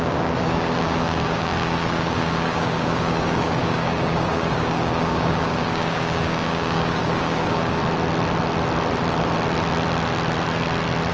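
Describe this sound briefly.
CGS Hawk ultralight's engine and propeller running steadily in cruise flight, a constant drone with a rush of air over it and no change in pitch.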